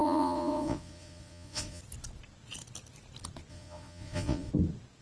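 A short hummed voice sound near the start, then faint sticky clicks and crackles of stiff glitter slime being pulled and stretched by hand, with a brief low vocal grunt near the end.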